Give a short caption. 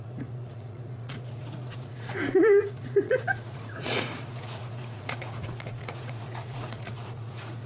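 Bichon Frise puppy mouthing and biting a toy toothbrush, giving a few short vocal sounds.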